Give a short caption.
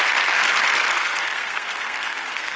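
Audience applauding.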